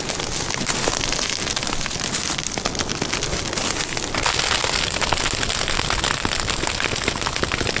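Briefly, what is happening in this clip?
Dry weeds and straw burning, with dense crackling and popping.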